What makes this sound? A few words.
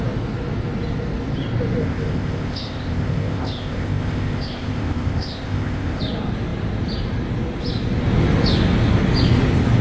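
bird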